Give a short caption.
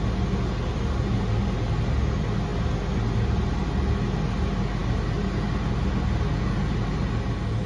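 Steady machine hum with a hiss, the background noise of a workshop.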